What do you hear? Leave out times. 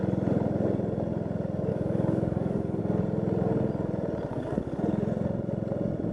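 Motorcycle engine running steadily at low speed.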